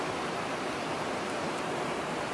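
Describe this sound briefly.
Ocean surf breaking along the beach below as a steady, even rush of noise.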